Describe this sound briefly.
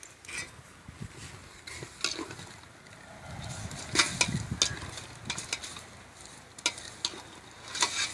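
Aluminium cooking pot and ladle clanking.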